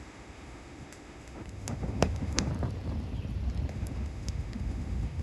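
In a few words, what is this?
campfire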